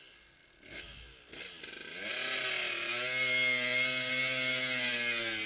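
KTM enduro motorcycle engine in deep mud, blipped at low revs at first. About two seconds in it is revved up and held at a steady high pitch, then drops back near the end.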